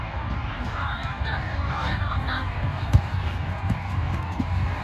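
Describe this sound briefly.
Soccer match sounds: players' voices calling across the pitch over a steady low rumble, with sharp knocks of the ball being kicked.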